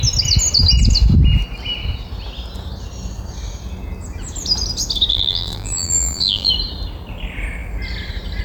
Soundscapes > Nature
Spring Birdsong & Wind
I'm not sure exactly what birds are calling here, but on the day I saw a lot of blue tits, robins, and blackbirds (UK)
birds, birdsong, blackbird, forest, nature, robin, spring, summer, wind